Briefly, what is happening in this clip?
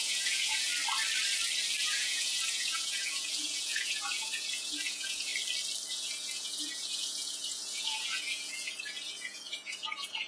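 Flour-coated chicken pieces deep-frying in hot oil in a kadai, sizzling and crackling steadily.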